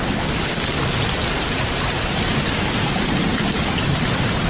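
Steady rain falling, an even hiss with a few faint drop ticks, laid as a background bed.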